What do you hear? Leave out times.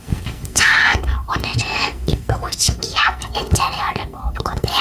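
A girl talking softly in a whisper, in short phrases. Later come faint scattered clicks as brittle spun-sugar angel-hair candy is handled.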